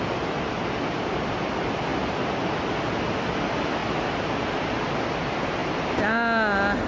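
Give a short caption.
Heavy rain on a greenhouse roof, a steady rushing noise.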